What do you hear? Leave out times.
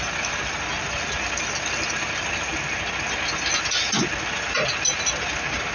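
Scattered short, sharp clicks and knocks from hand work on the fittings in an excavator's pump and filter compartment during a filter change.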